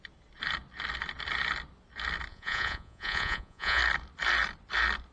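Rhythmic scraping strokes, about two a second, starting about half a second in and growing louder toward the end, like a hand tool worked back and forth.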